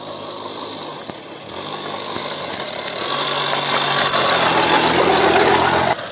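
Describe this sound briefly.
Small TVS motorcycle running as it rides up toward the listener, growing louder as it comes closer, its engine note shifting a few times.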